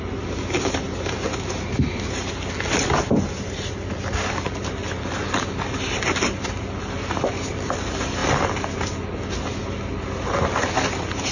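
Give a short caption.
A cat batting at and wrestling with a roll of paper towels on a tabletop: scattered knocks, thumps and paper rustles.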